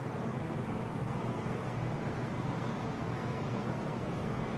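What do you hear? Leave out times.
Diesel engines of fire trucks running steadily at the fire ground, a constant low drone with an even hum and no pauses.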